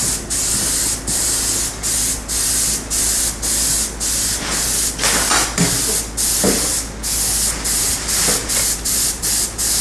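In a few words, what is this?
spray gun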